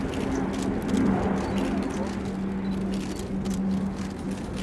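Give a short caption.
Airbus A400M's four turboprop engines with eight-bladed propellers running through a banking display pass overhead: a steady, low propeller drone with a constant pitch.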